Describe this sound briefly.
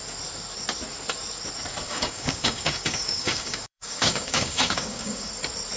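Steady high-pitched chorus of crickets or other insects.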